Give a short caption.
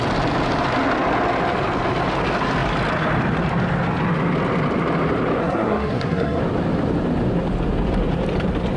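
Tunnel car wash heard from inside the car's cabin: soft-cloth wash material scrubbing and slapping against the body and glass, with water and soap spraying onto the car.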